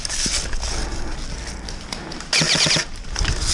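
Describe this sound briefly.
Airsoft electric guns firing short full-auto bursts.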